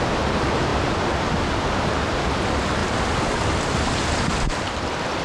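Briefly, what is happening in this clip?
Mountain stream and waterfalls making a steady rush of water.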